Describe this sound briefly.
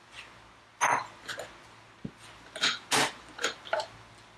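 Hard plastic blender lids being handled and pressed onto two blender jars, with a glass bowl set down on the counter.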